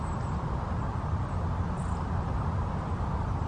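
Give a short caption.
Steady low outdoor rumble while walking a countryside path.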